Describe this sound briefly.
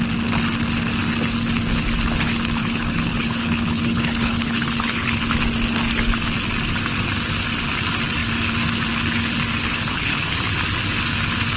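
Portable gas-canister camping stove burning steadily under a frying pan, with food sizzling in oil: a continuous hiss over a steady hum.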